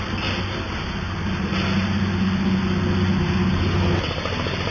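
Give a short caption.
Homemade three-cylinder compressed-air engine running steadily as it drives a lawnmower vehicle pulling a loaded trailer.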